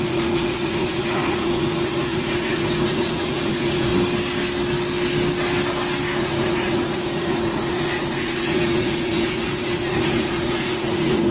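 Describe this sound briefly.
Blast-cabinet air gun hissing as it blasts abrasive media onto an aluminium engine cover, over a steady hum.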